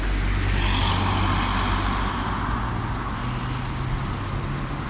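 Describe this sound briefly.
Road traffic.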